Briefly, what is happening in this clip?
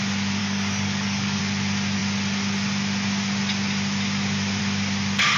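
Automatic shot blasting line for steel bars running: a steady machine hum with a low tone under an even hiss.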